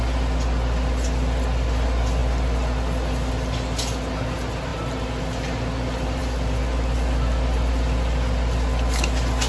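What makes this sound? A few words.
machine hum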